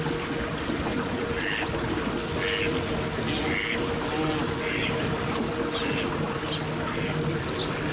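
A duck quacking in a run of short calls about once a second, starting about a second in, over the steady hum of the small boat's motor.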